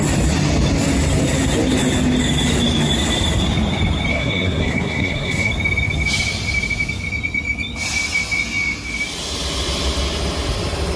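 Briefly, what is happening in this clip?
Class 320 electric multiple unit train running into the station. The rumble of wheels on rail builds to a loud peak.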